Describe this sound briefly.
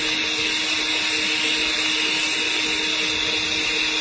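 Argon TIG welding arc laying a capping pass on pipe: a steady hiss with a faint constant hum under it.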